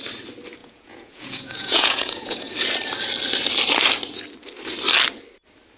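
A plastic food wrapper crinkling and rustling on the ground as a cat eats from it and pushes at it, in uneven bursts that are loudest about one and a half, three and a half and four and a half seconds in.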